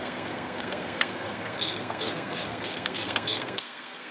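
Hand ratchet wrench worked in quick short strokes on a fastener beside the turbo, its pawl clicking in a burst on each swing, about four times a second for under two seconds. A steady noise runs underneath and cuts off suddenly near the end.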